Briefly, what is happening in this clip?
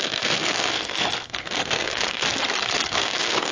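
Clear plastic bag crinkling as it is handled and opened, a continuous crackle with many small sharp crackles.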